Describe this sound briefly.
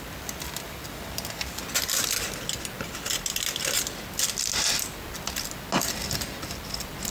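Close-up handling of a tiny cardboard pizza box and a scrap of aluminium foil: scattered bursts of foil crinkling as it is pressed into the box, with a few sharp clicks and taps from the cardboard.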